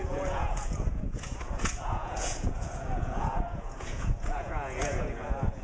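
Indistinct talking among a small group, with wind rumbling on the microphone throughout. From about four and a half seconds in, one voice rises and falls in pitch for about a second.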